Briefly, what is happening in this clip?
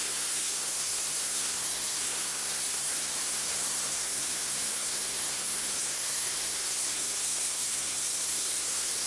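Air-powered spray gun with a pressurised canister spraying upholstery glue.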